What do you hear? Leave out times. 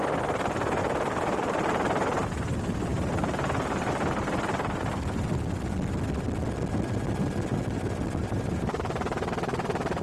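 Steady noise of a helicopter heard from on board.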